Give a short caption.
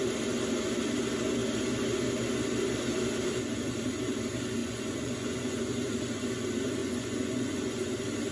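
Metal lathe running with its cutting tool taking a turning cut along a metal bar, a steady machining noise.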